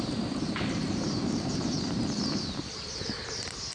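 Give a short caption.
Outdoor forest ambience: a steady high insect drone.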